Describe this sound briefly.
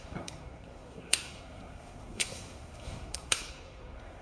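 A hand tool for electrical wire snapping shut again and again.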